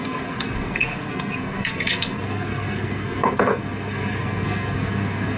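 Metal cutlery and ceramic dishes clinking: a few light taps, then a louder cluster of clinks about three seconds in. A steady low hum starts about two seconds in.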